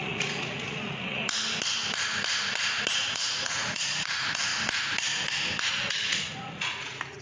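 Hand hammer striking a bundle of steel bars held in tongs on a steel block anvil: rapid, regular blows at about three to four a second that stop about six and a half seconds in.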